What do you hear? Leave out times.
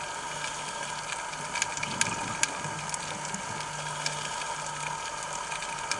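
Underwater ambience picked up by a diver's camera in its housing: a steady hum of several held tones over a hiss, with scattered sharp clicks throughout.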